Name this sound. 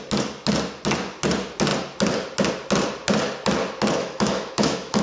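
body hammer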